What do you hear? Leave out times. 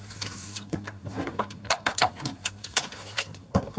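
Water splashing and sloshing in a boat's bait well as a live goggle-eye is caught and lifted out, with irregular splashes and knocks throughout over a steady low hum.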